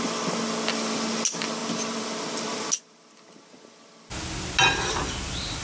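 A steady low hum with sharp clicks about a second and a half apart, then a second of near silence, then a low rumble with one loud knock.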